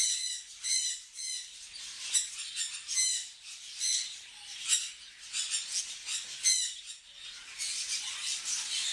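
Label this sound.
parrot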